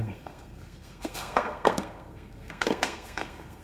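A few short clicks and knocks from handling a plunge router and plugging in its power cord. The router's motor is not running.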